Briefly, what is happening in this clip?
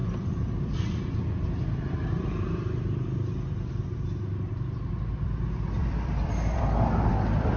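Low, steady rumble of a running vehicle engine, with a few light clicks scattered through it.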